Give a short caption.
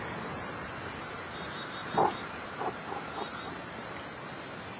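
Background insect chorus.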